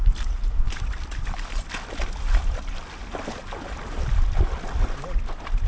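Wind buffeting the microphone in a steady low rumble, with rustling and scattered irregular clicks and knocks of handling at the rod.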